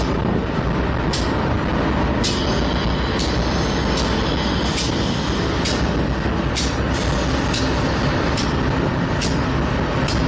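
Diesel-electric freight locomotives rolling slowly past, their engines giving a steady low rumble, with sharp metallic clicks about once a second from the wheels on the track. A higher hiss of air comes in for a few seconds near the middle.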